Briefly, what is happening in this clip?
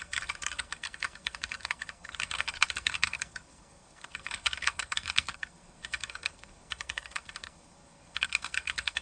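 Typing on a computer keyboard.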